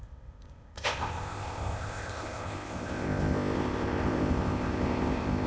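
2016 Bard 4-ton wall-hung heat pump starting up in heat mode: a sudden clunk about half a second in as it kicks on, then a machine hum and fan rush that grow louder over the next few seconds and settle into a steady run.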